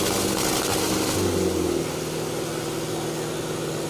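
Tractor engines running at high revs; the pitch climbs about one and a half seconds in, then holds steady.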